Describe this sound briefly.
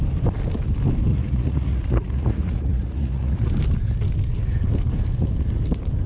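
Heavy wind buffeting on an action camera's microphone, with the dense clatter and rattle of a mountain bike riding fast over rough trail.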